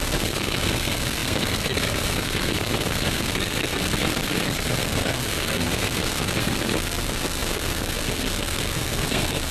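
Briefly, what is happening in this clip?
Steady drone of a jump plane's engine and propeller inside the cabin.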